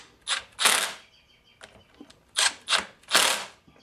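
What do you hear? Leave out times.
Cordless impact driver running in short bursts, about ten in all, tightening the carburetor mounting bolts on a chainsaw.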